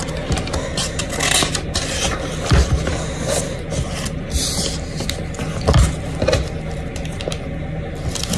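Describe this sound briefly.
Paperback book pages rustling and scraping under the hands.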